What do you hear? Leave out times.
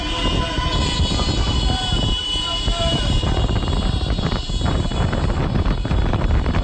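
Car horns sounding in long held blasts, some overlapping, over shouting voices, car and motorcycle engines, and wind rushing on the microphone of a moving vehicle.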